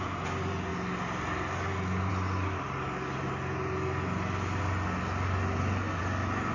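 Steady low hum over a background hiss, with no speech.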